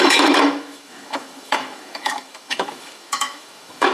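KitchenAid tilt-head stand mixer being opened after whisking: a loud clunk and rattle right at the start, a scattering of light clicks, then a metallic clatter near the end as the wire whisk and stainless steel bowl are handled.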